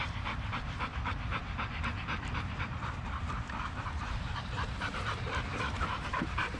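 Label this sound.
dog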